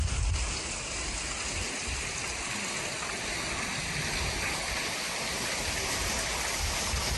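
Soft, steady outdoor hiss, with brief low rumbles on the microphone in the first half-second and again near the end.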